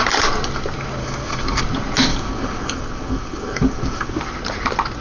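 Foil wrapper of a trading card pack crinkling in the hands as it is pulled open: faint, scattered crackles, with a sharper snap a little over one and a half seconds in.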